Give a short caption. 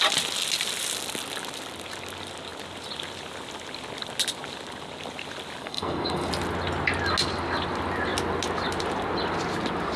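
Food frying in hot oil: a steady sizzle with many scattered crackles and pops.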